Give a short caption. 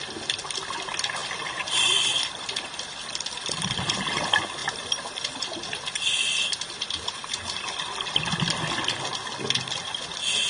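Scuba diver breathing through a regulator underwater: a short hiss on each inhale.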